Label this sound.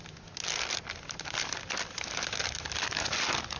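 plastic bag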